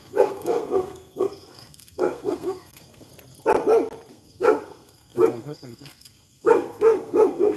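A dog barking repeatedly, in short runs of two or three barks, with insects chirping steadily and faintly behind.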